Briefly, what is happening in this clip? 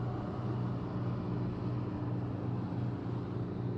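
Steady low motor hum from a boat, with a few faint sharp clicks.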